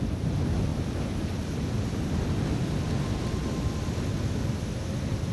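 Strong wind blowing across the microphone: a steady, loud low rush with no pauses, and a faint thin whine about three to four seconds in.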